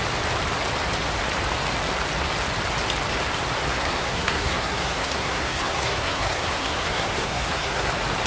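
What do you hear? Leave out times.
Steady rain falling, an even hiss with faint scattered drop ticks and no thunder.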